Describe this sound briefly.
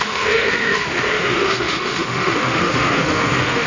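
Water running from an outdoor spigot into a plastic water jug.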